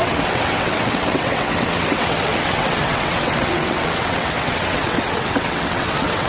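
Steady rush of water from a man-made pool waterfall pouring off a stone wall into the pool.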